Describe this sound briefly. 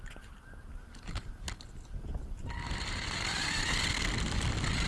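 Whine of the Mini Rock Climber RC crawler's small electric drive motor and gears, rising and falling in pitch with the throttle as it drives, over a low rumble of tyres and wind on tarmac.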